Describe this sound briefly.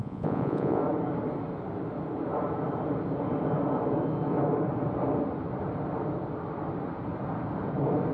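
Jet engines of an Airbus A330-300 roaring as it climbs out after takeoff.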